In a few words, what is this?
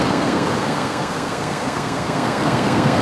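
rain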